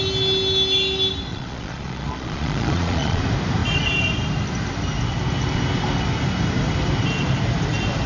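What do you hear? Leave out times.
Slow road traffic of auto-rickshaws, cars and motorbikes, engines running in a steady rumble.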